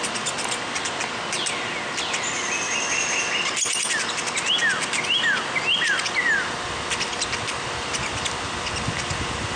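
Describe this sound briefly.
Wild birds calling with short, falling chip notes, repeated on and off.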